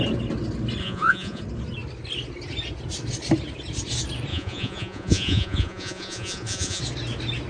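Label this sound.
birds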